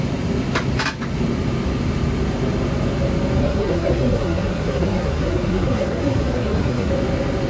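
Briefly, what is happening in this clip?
Train running at speed on the high-speed line, heard from the driver's cab: a steady rumble and rush of running noise.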